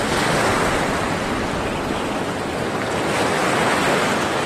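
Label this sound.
ocean waves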